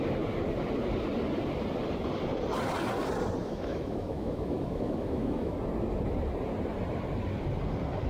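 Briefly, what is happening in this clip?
Surf breaking and washing up the shore in a steady rush.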